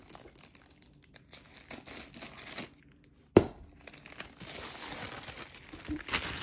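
Clear plastic bag crinkling as it is pulled off a rolled diamond-painting canvas, with one sharp tap a little under three and a half seconds in.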